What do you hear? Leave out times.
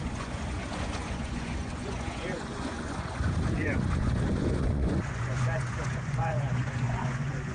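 Wind rushing over the microphone and water washing around a small boat on open sea, over a low steady hum.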